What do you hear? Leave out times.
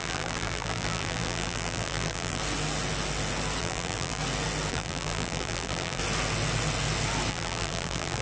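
Steady city street noise with cars passing on the road, over a constant low hum.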